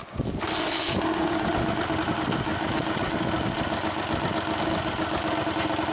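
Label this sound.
motorcycle engine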